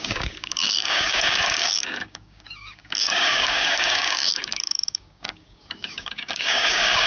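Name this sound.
fishing reel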